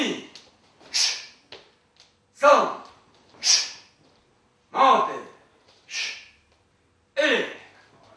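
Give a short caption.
A karate practitioner's forceful breathing with each technique: a short voiced shout-like exhalation falling in pitch.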